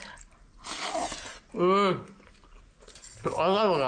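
A man eating pakhala (watered rice) by hand: a short wet slurp about a second in, then two brief voiced hums of enjoyment, one midway and one near the end.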